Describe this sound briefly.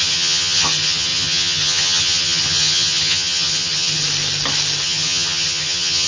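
Spice-coated paneer pieces sizzling steadily as they roast in a little oil in a nonstick pan. A spatula turns them.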